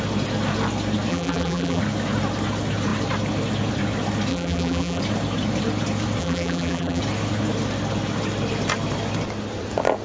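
Steady rush of running water, like a kitchen tap or a tank pump, over a low steady electrical hum, with a few short clicks and knocks near the end.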